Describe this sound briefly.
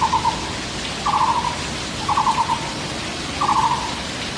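A bird calling over and over.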